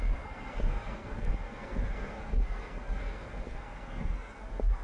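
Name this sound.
horse hooves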